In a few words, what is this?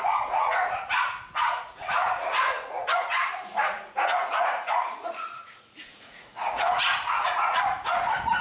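puppy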